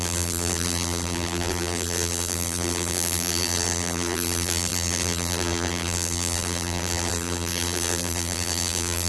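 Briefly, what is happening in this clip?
Freight cars of a long manifest train rolling past continuously, wheels squealing in thin high tones over the steady rumble, with wind buffeting the microphone. Heard through a phone recording from inside a parked car.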